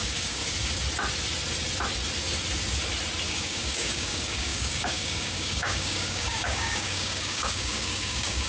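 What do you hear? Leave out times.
Kitchen knife chopping leafy greens on a wooden cutting board, in irregular taps.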